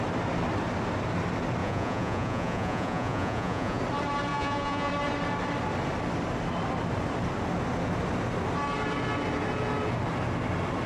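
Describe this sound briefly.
Truck horns sounding several times, each blast a short held tone, over the steady noise of trucks rolling past at low speed.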